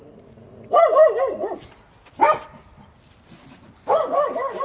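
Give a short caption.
A dog barking over and over, in single barks and quick runs of two or three.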